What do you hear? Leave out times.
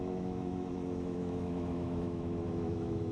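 Motorcycle engine running on the move, its pitch rising and falling several times as it accelerates and eases off, over a steady rush of wind noise.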